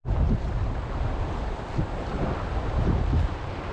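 River water rushing around an inflatable raft, heavily buffeted by wind noise on the action camera's microphone.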